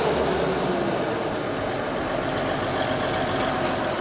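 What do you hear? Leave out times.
Cummins 220 six-cylinder diesel in a vintage Atkinson truck chassis running under way, its speed rising and falling again and again as it is driven through the gears. A handful of sharp knocks stand out above it.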